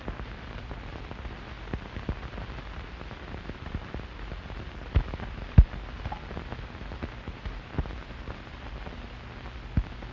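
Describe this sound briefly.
Hiss and crackle of an old film soundtrack over a low steady hum, with scattered pops and clicks.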